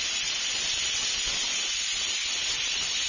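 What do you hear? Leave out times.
Pressure cooker whistling.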